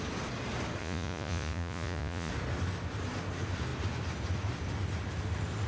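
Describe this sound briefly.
A freight train's cars rolling past close by: a steady rumble of steel wheels on the rails with irregular clicking over the rail joints.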